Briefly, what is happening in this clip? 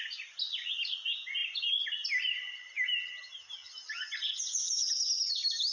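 Many small birds chirping and twittering at once: a dense, unbroken chorus of short high chirps and trills.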